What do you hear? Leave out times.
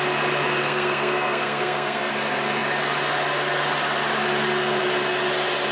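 Hoover C1403 commercial upright vacuum cleaner running steadily on carpet: a steady motor hum and whine with airflow rush. Its motor is a replacement taken from a Hoover Spirit.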